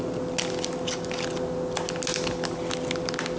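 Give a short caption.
Scissors snipping and a packet of powdered baking mix crinkling and rustling as it is being cut open, in irregular clicks and crackles over a steady hum.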